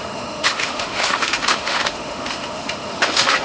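Plastic bag of shredded cheese crinkling and rustling in the hands, in irregular crackles.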